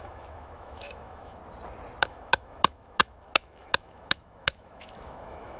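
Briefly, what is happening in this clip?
Tent stake being driven into packed snow with a hand hammer.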